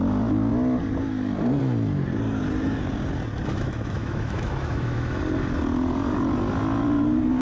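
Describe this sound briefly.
KTM 350 SX-F single-cylinder four-stroke motocross engine being ridden hard, its pitch rising and falling over and over as the throttle is opened and shut.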